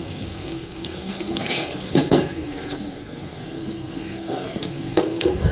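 A steady high-pitched insect drone, like a cricket, over quiet room noise. Two sharp clicks come a little past one and a half seconds in, and a few lighter knocks near the end.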